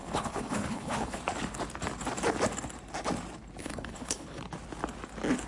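A zipper on a backpack being pulled shut in irregular strokes, mixed with rustling and small knocks from the bag being handled.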